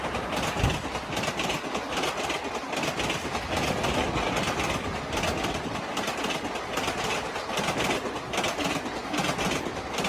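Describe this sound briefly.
WAP-7 electric locomotive sounding its air horn in four long blasts as it approaches at speed, each louder than the last.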